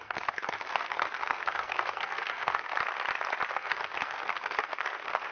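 Crowd applauding: many people clapping together, starting suddenly and keeping up a steady rain of claps.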